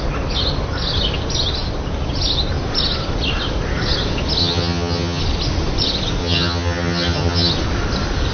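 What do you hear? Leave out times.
A songbird singing a long unbroken run of quick, high notes.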